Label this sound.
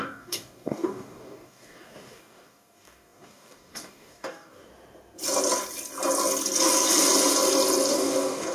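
water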